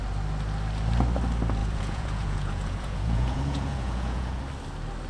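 Range Rover L405 engine running at low revs as the SUV crawls through rutted snow, the revs rising briefly and falling back about halfway through. A few crunches from the tyres on packed snow and ice.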